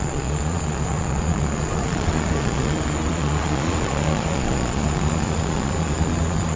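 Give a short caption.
Night-time outdoor ambience: insects trilling steadily at a high pitch over a low, even rumble.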